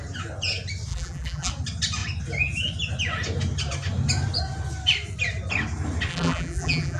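Juvenile caged drongo (srigunting) singing a quick, varied run of short chirps and gliding whistles, over a steady low hum.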